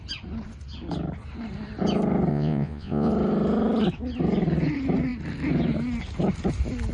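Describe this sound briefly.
Bolonka puppies growling at play as they wrestle: a long run of short, low growls.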